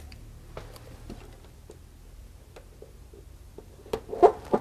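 Hands peeling and pressing a sticky label onto a terminal block on a plywood board: faint, scattered clicks and taps, with a few sharper taps about four seconds in.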